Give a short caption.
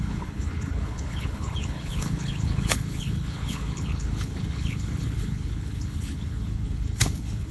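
Small birds chirping in quick, short, repeated notes over a steady low rumble of wind.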